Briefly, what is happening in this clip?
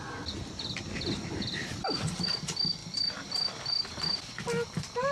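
Outdoor animal sounds.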